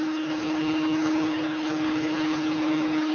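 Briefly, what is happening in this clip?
Vacuum cleaner running with a steady, loud hum while its hose nozzle is drawn over a cat's fur, the level gently swelling and easing as the nozzle moves.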